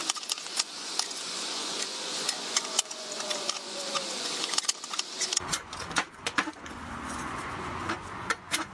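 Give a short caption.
Rusty pressed-steel toy dump truck being taken apart by hand: irregular metal clicks, taps and scrapes as the cab is worked loose and its plastic interior insert is pulled out.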